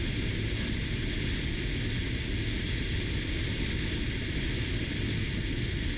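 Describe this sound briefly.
Steady wind rush and road noise from a SYM GTS 250 scooter cruising at constant speed, with wind buffeting the camera microphone.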